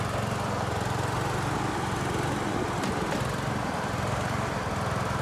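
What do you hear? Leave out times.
Small engine of a motorized rail skate (a light trolley on railway tracks) running steadily as it travels along the rails.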